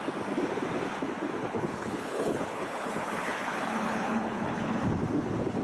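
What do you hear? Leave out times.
Docklands Light Railway train running on the curving viaduct track toward the station: a steady wash of wheel and rail noise.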